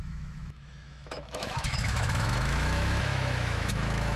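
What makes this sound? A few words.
generator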